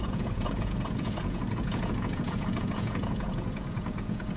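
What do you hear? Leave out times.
Wilesco D21 model stationary steam engine running slowly on a little steam while it warms up.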